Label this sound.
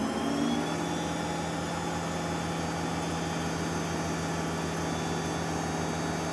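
air compressor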